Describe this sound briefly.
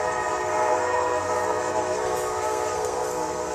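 Diesel locomotive's multi-chime air horn sounding one long blast, over the low rumble of the train.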